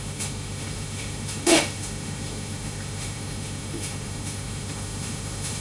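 A puri deep-frying in hot sunflower oil in a kadai, the oil bubbling and sizzling steadily around it. There is a single brief sharp knock about one and a half seconds in.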